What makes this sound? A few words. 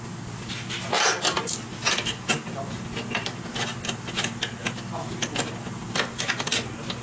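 hand tools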